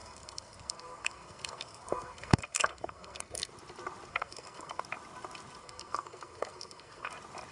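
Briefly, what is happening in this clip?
Water heard underwater while snorkeling: a steady wash of moving water and bubbling with frequent small clicks and crackles.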